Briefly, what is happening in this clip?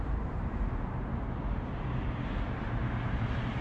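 Road traffic passing steadily.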